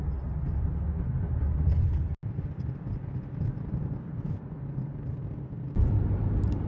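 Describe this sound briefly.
Road noise and engine hum inside a moving car's cabin, a steady low rumble.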